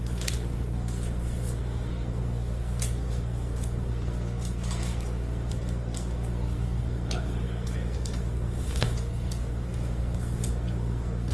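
Trading-card foil packs and cards being handled at a desk: scattered faint crinkles and clicks, one sharper click near the end, over a steady low hum.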